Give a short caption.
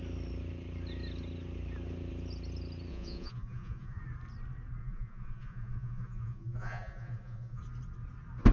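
Small birds chirping and calling over a steady low rumble.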